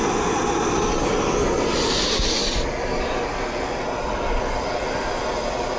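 Gas torch flame rumbling steadily into a charcoal chimney starter to light the charcoal, with a sharper hiss for about a second just after one and a half seconds in.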